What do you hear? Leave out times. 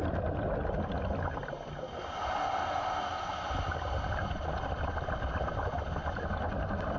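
A diver's breathing regulator heard underwater.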